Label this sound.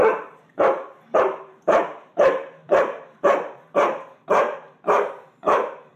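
dog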